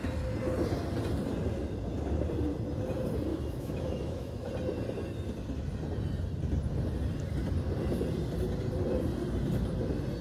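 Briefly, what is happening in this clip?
Double-stack intermodal freight cars rolling past at a steady pace: continuous wheel-on-rail rumble and clickety-clack over the rail joints, with a steady pitched tone over it.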